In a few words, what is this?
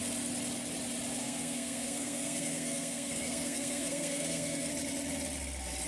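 car engine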